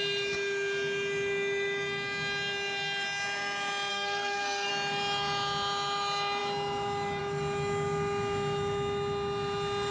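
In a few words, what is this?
sander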